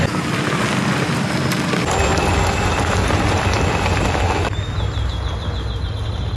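An E-Z-GO RXV golf cart driving, with a steady low rumble and rustling noise from its tyres on leafy woodland ground. About four and a half seconds in, a bird gives a quick run of repeated high chirps lasting a couple of seconds.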